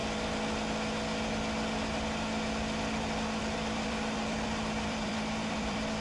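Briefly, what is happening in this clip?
Kawasaki Versys 650's parallel-twin engine running at a steady cruise, with wind noise rushing past.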